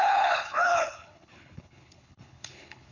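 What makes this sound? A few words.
rooster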